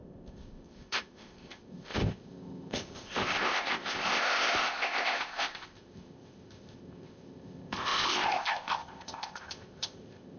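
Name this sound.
liquid pouring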